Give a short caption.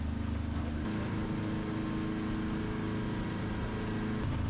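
Outboard motor of a small boat running steadily under way, with water rushing along the hull.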